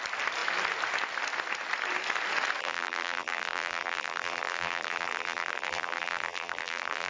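Audience applauding: steady, dense clapping that does not let up.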